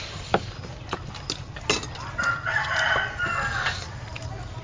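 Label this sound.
rooster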